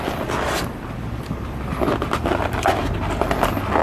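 Latex modelling balloons being handled and tied by hand: soft rubbing of rubber against rubber and fingers, with a couple of small clicks about three seconds in.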